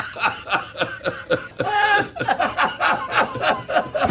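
A man laughing hard: a long run of quick, evenly repeated bursts of laughter, about five a second, with one drawn-out note a little after one and a half seconds in.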